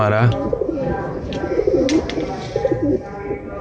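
Domestic fancy pigeons cooing in their loft: a run of low, wavering coos, one after another. A brief loud man's vocal sound comes right at the start.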